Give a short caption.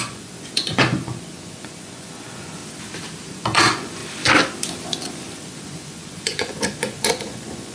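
Small hand tools clinking and knocking as they are picked up and handled at a workbench, in several short separate clatters.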